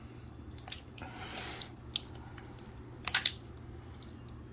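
Freshly activated glue slime being kneaded by hand: soft wet squishes with small sticky clicks and pops, the loudest a quick cluster of pops about three and a half seconds in.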